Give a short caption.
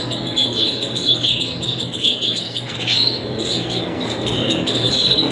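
Spanish Timbrado canaries singing: fast trills and chirps, with a couple of rising whistled notes.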